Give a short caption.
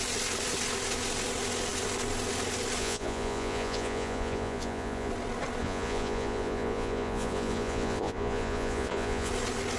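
Induction cooktop buzzing with a steady hum.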